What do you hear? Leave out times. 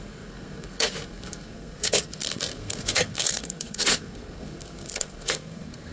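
Stationery being handled: a string of sharp clicks and taps, with light rustling of plastic and cloth.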